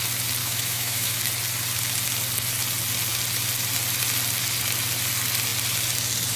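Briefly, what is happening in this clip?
Lamb shoulder blade chop sizzling steadily in hot tallow in a cast iron skillet, over a low steady hum.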